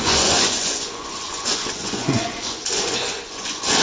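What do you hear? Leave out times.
Indistinct low voices mixed with bursts of scuffing and rustling as hikers brace against sandstone slot-canyon walls.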